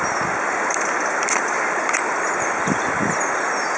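Steady outdoor hiss with a few faint, sharp clicks about one, one and a half and two seconds in, and soft low bumps a little before the end.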